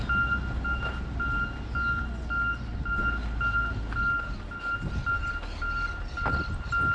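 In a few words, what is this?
reversing alarm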